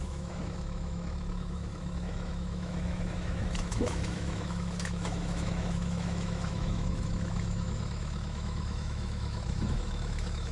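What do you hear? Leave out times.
All-terrain vehicle engine running steadily.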